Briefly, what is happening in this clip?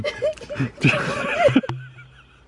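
People laughing in short voiced bursts.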